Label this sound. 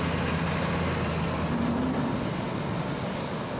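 vehicle engine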